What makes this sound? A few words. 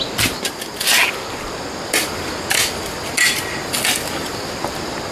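crunching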